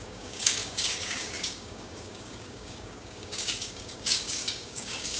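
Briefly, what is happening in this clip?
Scattered light scrapes, clicks and rustles of an onion being peeled and trimmed with a knife, over a faint steady hum.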